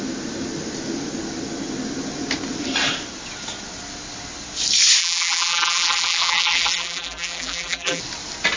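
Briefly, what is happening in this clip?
Deep frying in a wok of hot oil.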